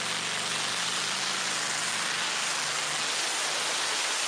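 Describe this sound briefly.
Modified pulling tractor's engine at full throttle, hauling the weight sled down the track.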